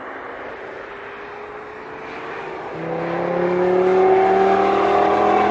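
Audi TT RS Roadster's turbocharged five-cylinder engine accelerating as the car drives past, its pitch rising steadily and getting much louder about halfway through, then breaking off sharply near the end.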